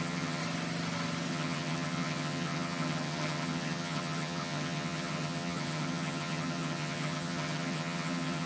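Metal lathe running steadily with a constant hum while its tool bit cuts the face of a spinning steel flange from a truck rear axle.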